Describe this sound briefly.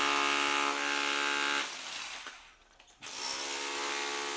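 Corded electric hammer with a chisel bit breaking up floor tile and the screed beneath to reach a leaking water pipe.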